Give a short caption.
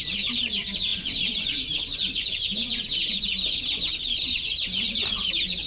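A dense, steady high-pitched insect drone.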